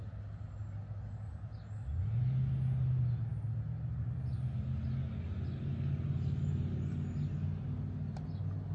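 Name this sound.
car engine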